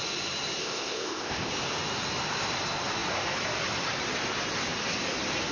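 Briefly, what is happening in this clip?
Jet fighter engines running on the ground: a steady rushing hiss with a high-pitched turbine whine. The sound shifts abruptly a few times.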